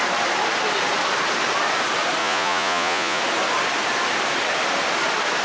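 Steady rush of flowing water, an even hiss that does not change, with faint voices underneath.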